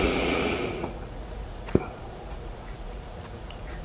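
A person's breath, a short hiss lasting about a second, then faint isolated clicks like mouth or lip noises close to the microphone.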